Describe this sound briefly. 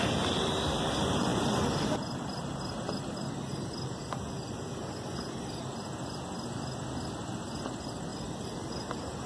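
Crickets chirping in a steady, repeating pattern over outdoor background noise.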